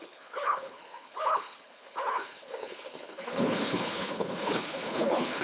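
A protection-trained dog barking four times, a little under a second apart, then loud crunching and rustling of cardboard boxes as the dog tears through a pile of them.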